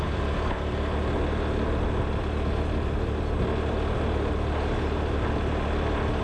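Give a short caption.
Motor scooter engine running while riding, with road noise.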